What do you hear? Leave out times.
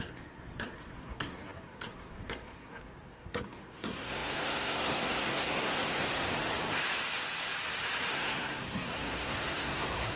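Narrow-gauge 2-10-2 tank steam locomotive of the HSB class 99.72 moving off slowly with its cylinder drain cocks open.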